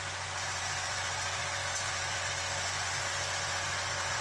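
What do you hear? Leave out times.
Old farm tractor engine running steadily as it pulls a tiller through the soil, growing steadily louder as it approaches.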